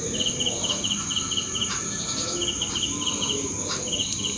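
Crickets chirping: short trilled chirps of five or six pulses, repeating about once a second, over a steady high-pitched whine.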